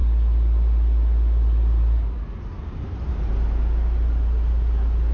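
Single-coach railbus's diesel engine running with a steady low rumble, dipping for about a second from about two seconds in before picking up again.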